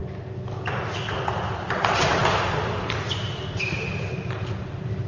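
Table tennis ball and paddles at the end of a rally: several sharp strikes, each with a short ringing ping, and a louder clatter in the middle.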